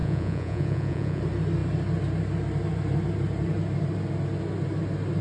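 Steady machine hum with an even hiss over it, in a kitchen where a chicken breast is boiling in a pan of water on a gas burner.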